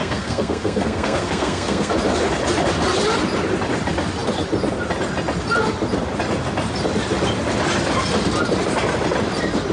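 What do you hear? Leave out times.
Freight train of covered hopper cars rolling past: a steady rumble and rattle of steel wheels on the rails, with clickety-clack as the wheels cross rail joints.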